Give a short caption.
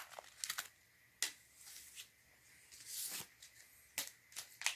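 Cardboard-and-plastic blister packaging of HO-scale LED lamp posts being torn and pried open by hand: irregular bouts of tearing and crinkling with short pauses between.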